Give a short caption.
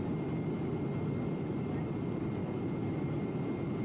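Steady cabin noise of a Boeing 777-200ER in its climb: the drone of its Pratt & Whitney PW4000-series turbofans and the rush of air past the fuselage, with a thin, steady high whine over it.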